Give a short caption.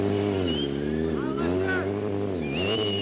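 Stunt motorcycle engine revving up and down again and again as the rider throws it into wheelies and stoppies, the pitch dropping and climbing several times.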